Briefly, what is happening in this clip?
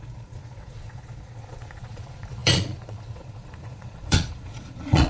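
A metal ladle clattering and scraping against a stainless steel pot in about eight short bursts, over a low steady background hum.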